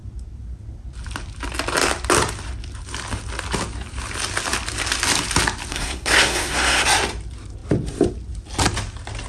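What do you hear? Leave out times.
Plastic courier mailer bag being torn open and crinkled.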